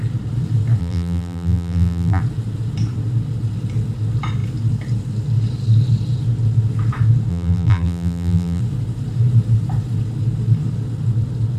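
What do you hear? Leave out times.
Wooden spoon stirring ground beef and onion frying in a pot, with scattered light knocks of the spoon against the pot over a steady low hum.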